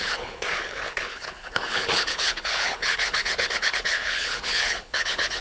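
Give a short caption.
Sanding block with 150-grit sandpaper rubbed quickly back and forth along the edges of a wooden rocket-glider fuselage boom, with a few short pauses. The edges are being rounded off because the wing's slide box fits too tightly.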